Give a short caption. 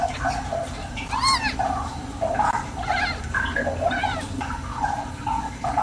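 Newborn Ragdoll kittens mewing faintly while nursing: a run of small, irregular squeaks.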